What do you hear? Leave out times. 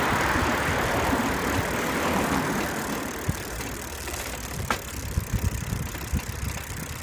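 Road traffic passing alongside, cars swelling up and fading away several times over a steady rushing noise of riding.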